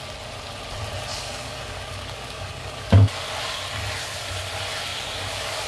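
Raw chicken pieces sizzling in hot oil in a stainless steel pot while a wooden spatula stirs them, with a single sharp knock about three seconds in. The sizzle grows louder after the knock as the chicken is turned through the hot masala.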